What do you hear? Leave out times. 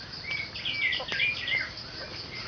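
Forest ambience.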